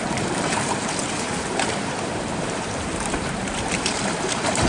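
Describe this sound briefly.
Steady outdoor noise of the sea washing on the rocks and wind.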